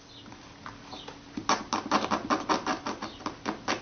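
Rapid scraping of a small pointed metal tool over a small leatherette patch, working off old layers of adhesive. It starts about one and a half seconds in and goes in quick short strokes, about five a second.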